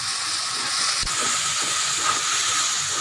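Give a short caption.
Onions and chopped tomatoes sizzling in hot oil in a pan, being stirred and sautéed until the tomatoes soften, with frequent clicks and scrapes of the spoon against the pan.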